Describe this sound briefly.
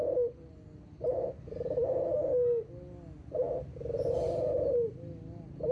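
White ringneck dove (puter) cooing over and over.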